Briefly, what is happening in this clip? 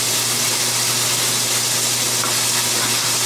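Smoked bacon sizzling steadily in a frying pan as it renders its fat.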